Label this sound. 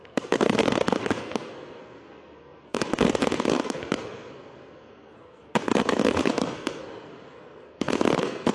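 fireworks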